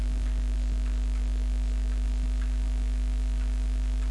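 Loud, steady electrical mains hum, with faint short taps and scratches of chalk writing on a blackboard.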